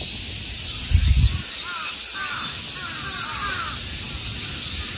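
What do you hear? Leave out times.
Steady high-pitched chorus of summer insects.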